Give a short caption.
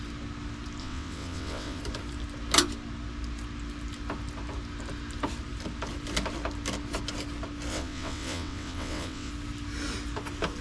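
Fillet knife working a catfish fillet on a wet stainless-steel cleaning table: scattered light clicks and taps.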